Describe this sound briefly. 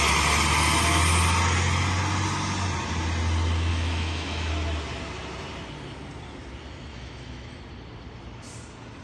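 An ambulance's engine rumbles as it pulls away.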